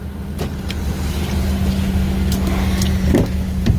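A car door is opened, with a sharp latch clack about three and a half seconds in over a steady low hum and a few light clicks.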